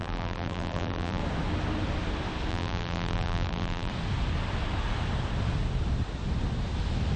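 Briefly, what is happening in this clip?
Steady wind noise rumbling on an action camera's microphone as it rides along on a moving electric scooter, over a continuous hiss of a rain-wet street.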